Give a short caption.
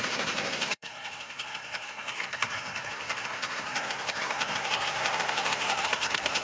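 Miniature ride-on steam locomotives running past on the track: the engines' exhaust and running gear make a loud, steady mechanical sound.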